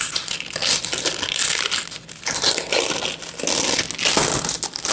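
Plastic bag crinkling and rustling in irregular bursts as a stack of folded quilting fabric is pushed back into it, with the loudest crinkles near the end.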